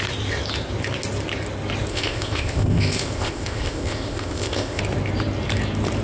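Kitten chewing and crunching on a piece of meat, in a run of irregular wet clicks and crunches. A dull thump about two and a half seconds in.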